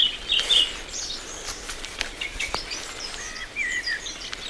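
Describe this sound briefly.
Many songbirds singing at once.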